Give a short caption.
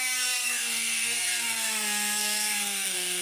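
Rotary tool with a small cutoff disc cutting into the plastic housing of a refrigerator water filter along its seam. The motor's high whine sags in pitch whenever the disc bogs down in the cut and climbs back toward full speed when pressure is eased, over and over.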